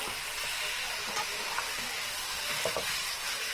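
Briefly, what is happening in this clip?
Egg frying in oil in a pan, with a steady sizzle, as a giant Korean rolled omelet (gyeran-mari) is rolled and pressed. Scattered light taps and scrapes of a silicone spatula against the pan.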